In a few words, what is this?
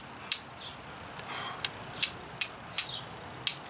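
flint and steel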